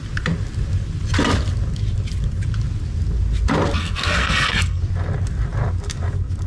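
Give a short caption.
Split firewood knocking against the other logs and the firebox as it is loaded by hand into a burning soapstone wood stove. There are several sharp wooden knocks.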